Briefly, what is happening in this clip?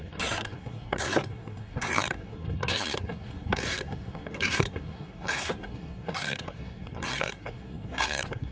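Ratchet wrench clicking as a bolt on the air filter housing cover is tightened.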